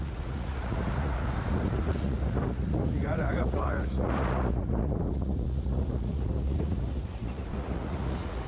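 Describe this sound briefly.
Wind buffeting the microphone in a steady low rumble.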